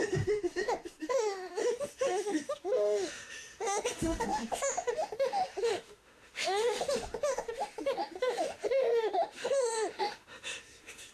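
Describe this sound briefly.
Baby laughing in repeated bouts of belly laughs.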